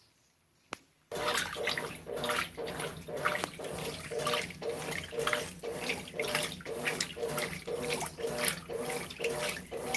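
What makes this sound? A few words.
washing machine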